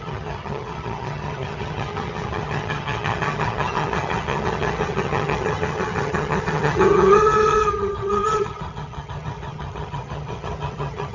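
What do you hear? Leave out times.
Narrow-gauge steam locomotive No. 5 approaching under steam.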